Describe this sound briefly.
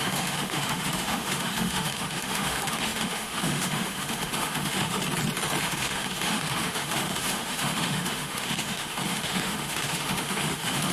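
Rain falling on a car, a steady dense patter of drops with a few louder single hits.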